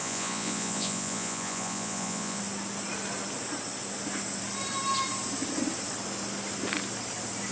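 Steady high-pitched insect drone with a faint low hum beneath it and a few soft clicks and brief chirps.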